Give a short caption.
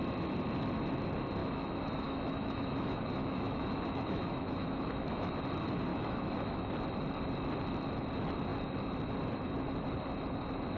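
Motor and propeller of a foam RC airplane running steadily under heavy wind rush, heard through the onboard camera's microphone.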